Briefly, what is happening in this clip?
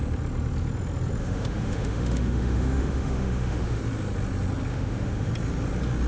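VW Käfer buggy's engine driving hard off-road, its pitch rising and falling again and again as it revs up and eases off, over a steady noise of tyres and wind, with a few sharp knocks from the buggy.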